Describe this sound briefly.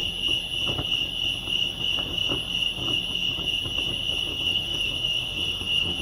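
Crickets chirping in a steady, unbroken high-pitched trill, with a faint low rumble beneath.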